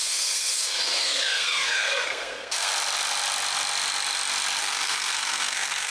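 Drop saw cutting a laminate floorboard, its motor winding down with a falling whine about half a second in. Then, after an abrupt change, a Makita 4304 jigsaw runs steadily, cutting through laminate flooring.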